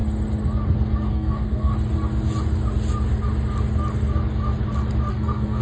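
Outdoor ambience: a steady low rumble with a faint steady hum, and from about a second in a bird repeating a short call about three times a second.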